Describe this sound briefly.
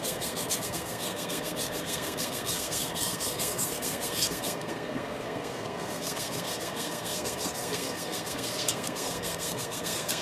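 Paintbrush bristles scratching acrylic paint across a sheet of Tyvek: a faint, steady rubbing made of many quick back-and-forth strokes.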